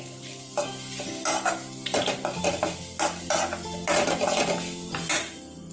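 Steel spoon scraping and knocking against a kadai, with a scrape every half second to a second, as ground coconut chutney is stirred and sautéed in a little oil, sizzling faintly.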